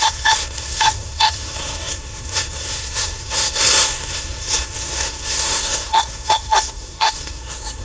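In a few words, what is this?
metal detector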